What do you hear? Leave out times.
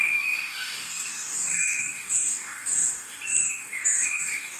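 Several birds chirping and calling at once, a dense chorus of short high chirps and trills that keeps going without a break.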